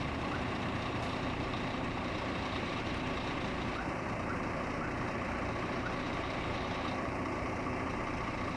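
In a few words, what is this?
bus engine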